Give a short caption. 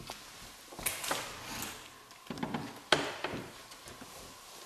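Old wooden plank door being opened by its iron thumb latch.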